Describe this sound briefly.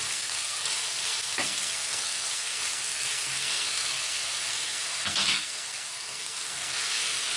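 Minced lamb sizzling steadily as it fries in a pan.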